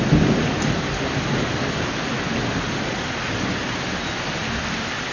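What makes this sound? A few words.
thunder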